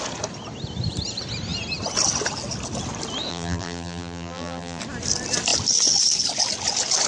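Foul-hooked blue tilapia splashing at the pond surface as it is fought in to the bank; the splashing is loudest in the last three seconds.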